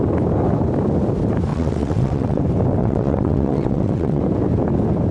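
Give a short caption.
Steady wind rumbling on the microphone over the continuous wash of ocean surf breaking on a sandy beach.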